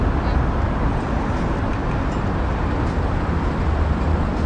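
Steady city street traffic noise: cars on a wide road making a continuous low rumble, with no single event standing out.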